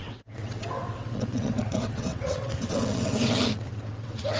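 Ballpoint pen mounted in a drawing compass scraping across cardboard as a circle is drawn: a rough scratching in uneven strokes, loudest near the end.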